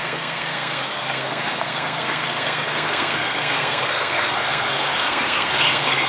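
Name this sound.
rooster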